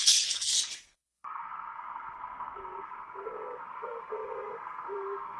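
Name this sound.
fruit bat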